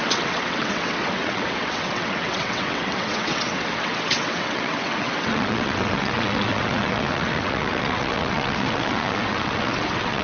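Shallow, fast-flowing creek running over a stony bed, a steady rushing of water, with a few faint snaps of twigs underfoot.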